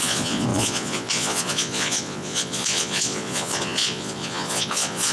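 A small sheet of origami paper being folded and creased by hand: soft crinkling with scattered crackles and a few sharper snaps of the paper.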